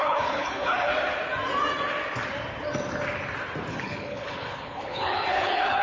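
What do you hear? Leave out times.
Live game sound in a gym: a basketball being dribbled on the court, with players' and spectators' voices echoing in the hall.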